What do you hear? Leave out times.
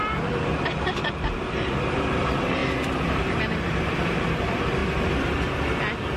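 Steady airliner cabin noise from the engines and airflow.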